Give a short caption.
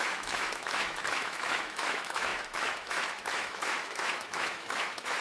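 Concert audience applauding.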